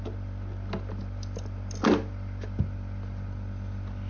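Apple Watch's stiff white paperboard packaging being handled: one sharp knock about two seconds in, with a few faint taps before and after, over a steady low hum.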